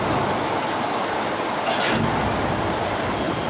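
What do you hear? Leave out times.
Steady outdoor rumble of engine noise.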